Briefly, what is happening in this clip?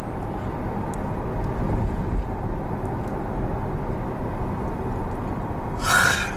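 Porsche Taycan Turbo S on a wet road, heard from inside the cabin: a steady low tyre and road rumble with no engine note.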